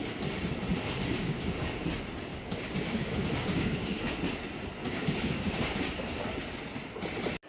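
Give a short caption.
Amtrak Northeast Regional train led by Siemens ACS-64 electric locomotive 600 passing close by, its Amfleet coaches rumbling and clattering over the rail joints.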